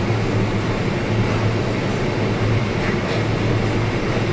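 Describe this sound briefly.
Steady rushing hum of commercial kitchen equipment and ventilation, with a low hum that keeps swelling and fading and a couple of faint light clicks.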